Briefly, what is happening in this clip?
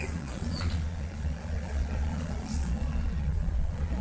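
Cabin of a Bogdan A09204 bus in motion: the diesel engine's steady low drone, with a few brief sharp rattles.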